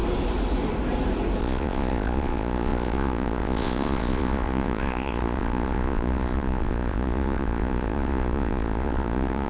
Rome, subway, line B, station Piramide. Travel from Piramide to Circo Massimo
11 August 2010, 08:00